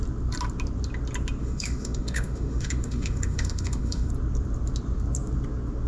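Irregular light ticks and pops from a pot of hot, thickened soup just off the heat, several a second, as a thin stream of beaten egg is poured in. A steady low hum runs underneath.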